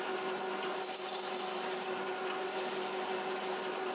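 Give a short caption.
Bridgeport milling machine spindle running with a steady hum while a counterbore cuts into aluminium, with a scraping cutting noise and short bursts of hiss now and then.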